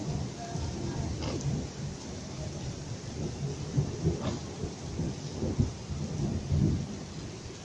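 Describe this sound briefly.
Heavy downpour: a steady hiss of rain falling on pavement and roofs, with irregular low rumbling under it and a few sharp ticks.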